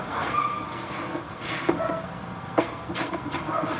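A few faint, sharp clicks from the hot plate's thermostat control knob being turned by hand, over quiet room noise.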